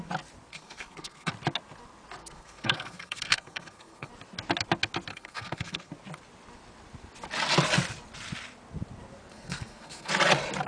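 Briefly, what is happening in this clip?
Handling noise from an antique sewing machine's wooden case: irregular knocks, scrapes and rattles in short bursts and sharp clicks as the case and its drawer are opened and moved about.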